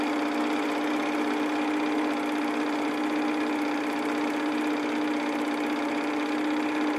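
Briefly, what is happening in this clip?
Home-movie film projector running: a steady motor hum and whir from the film transport, unchanged throughout.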